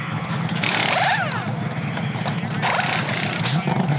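Pit-stop pneumatic wheel guns rattling in short bursts as wheels are spun off and on, three bursts in all, over the steady low running of a Supercars V8 engine.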